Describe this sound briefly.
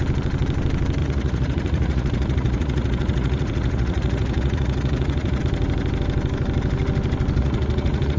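A motorboat's engine running steadily at an even pace, with a fast, regular firing pulse, heard from on board the boat.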